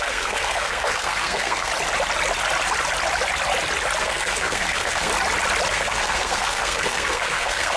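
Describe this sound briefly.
Steady trickling, bubbling water, growing slightly louder over the stretch.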